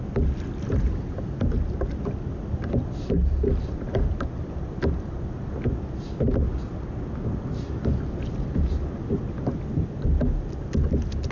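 Small waves lapping and slapping against the hull of a sit-on-top kayak in irregular splashes, over a low wind rumble on the microphone.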